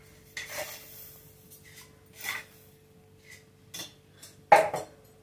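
Spoon and steel kitchen containers clinking and scraping in a few scattered knocks while sugar and tea leaves are spooned into a pot for tea; the loudest clatter comes near the end, over a faint steady hum.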